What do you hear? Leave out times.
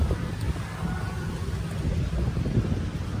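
Wind buffeting the microphone over open sea, with choppy water against the boat and a low steady hum underneath.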